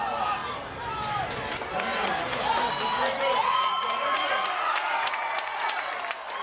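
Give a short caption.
Football crowd cheering and yelling, many voices shouting over one another.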